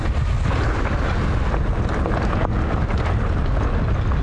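Steady rumble of wind buffeting the microphone while riding a rocky enduro trail, with scattered small clicks and knocks.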